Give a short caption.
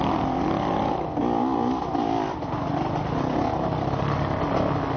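Enduro dirt bike engine ridden hard, heard close up from the rider's helmet, revving up and down continually as the throttle is opened and shut along the trail.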